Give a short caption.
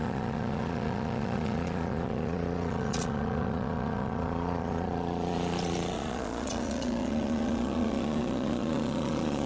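A small engine runs steadily.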